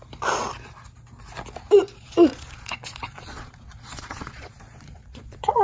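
Pages of a hardcover book rustling and being flipped. Two brief vocal sounds come about two seconds in, and a longer drawn-out one near the end.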